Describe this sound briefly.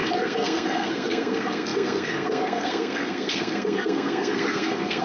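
Water running from a tap into a sink, with light irregular splashing.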